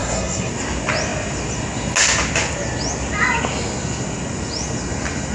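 A single sharp click or snap about two seconds in, over low steady background noise, with a few faint short high chirps.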